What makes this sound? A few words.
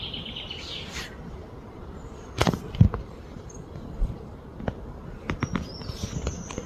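animal calls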